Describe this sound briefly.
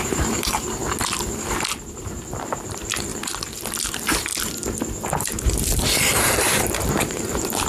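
Close-up wet chewing and lip-smacking with many short sharp mouth clicks, from a person eating rice mixed with kadhi by hand.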